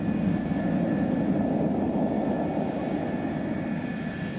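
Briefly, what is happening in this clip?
Lockheed F-104 Starfighter's General Electric J79 turbojet running at taxi power.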